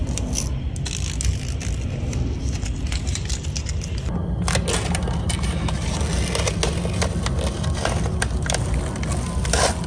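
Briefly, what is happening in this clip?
Blue painter's masking tape being peeled off by hand with quick crackling rips, along with the crinkle of plastic masking sheeting.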